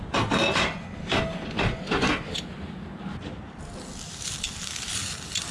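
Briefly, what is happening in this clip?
Thin slices of beef sizzling in a hot cast iron skillet over charcoal.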